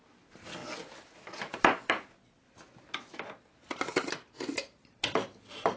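Kitchen items being handled: a series of about nine short clinks and clatters, the loudest about one and a half seconds in.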